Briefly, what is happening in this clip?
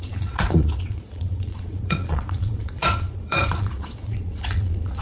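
Metal spoon stirring soya chaap pieces through a thick curd-and-masala marinade in a glass bowl, with several sharp, ringing clinks of the spoon against the glass. A low steady hum runs underneath.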